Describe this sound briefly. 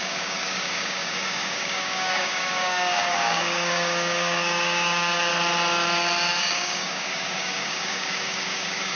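Bosch POF 1400 ACE router running steadily under a benchtop router table, cutting wood with a bearing-guided bit. It gets louder and adds a humming tone during three passes as a curved wooden piece is fed along the bit.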